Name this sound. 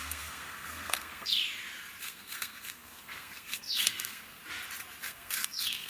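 bird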